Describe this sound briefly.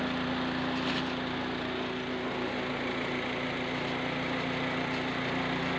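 Small single-cylinder petrol engine running at a steady speed, driving a mini rice huller by V-belt; engine and milling machine make one steady drone.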